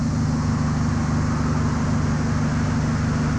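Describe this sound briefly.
Steady street noise.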